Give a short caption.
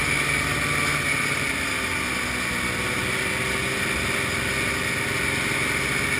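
Vintage snowmobile's two-stroke engine running steadily at cruising speed, with wind and road noise.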